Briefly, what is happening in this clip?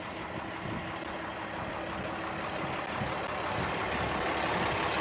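Heavy tow truck's engine idling steadily.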